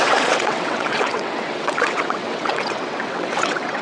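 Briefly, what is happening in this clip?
Feet wading through shallow seawater thick with algae: water sloshing and splashing with each step over a steady wash of small waves.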